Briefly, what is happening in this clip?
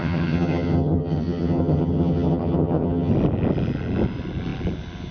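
Align T-Rex 550 Pro radio-controlled helicopter flying aerobatic manoeuvres, its rotor blades whirring in a sound that swells and fades as it turns.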